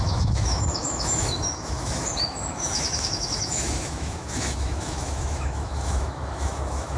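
Small songbirds singing, with short high chirps and two quick trills in the first half. A low rumble sits underneath, with a few thumps near the start.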